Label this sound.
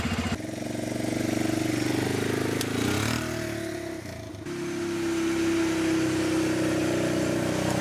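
ATV engine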